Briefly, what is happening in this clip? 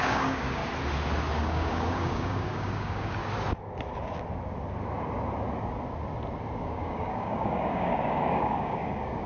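Outdoor road-traffic noise.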